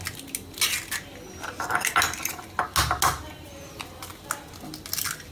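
Eggs being cracked on the rim of a glass mixing bowl: a series of sharp taps and clinks of shell on glass, with the loudest pair a little past the middle.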